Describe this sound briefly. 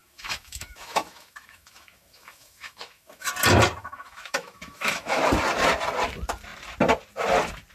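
Irregular scraping and rubbing of hand work.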